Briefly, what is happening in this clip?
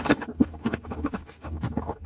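Table saw blade being changed by hand: irregular metallic clicks, clinks and light scrapes as the blade and arbor nut are handled on the saw's arbor, over a steady low hum.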